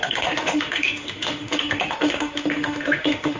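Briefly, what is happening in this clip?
Cooking oil pouring from a plastic bottle into a wide iron kadai of boiling herbal paste: a steady splashing pour over the paste's dense popping and crackling as it boils.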